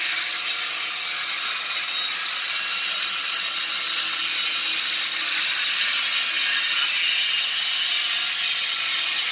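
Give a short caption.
Electric horizontal band sawmill running and its blade sawing through wood: a loud, steady hiss of the cut with the hum of the drive motor underneath.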